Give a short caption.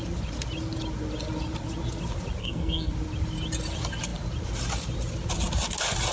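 Long green grass leaves rustling and crackling as they are handled and tied to bamboo sticks by hand.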